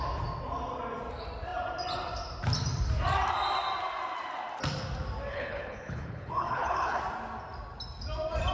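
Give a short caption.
Volleyball rally in a gymnasium: players' voices calling and shouting, with the slaps of the ball off hands and floor, echoing in the large hall.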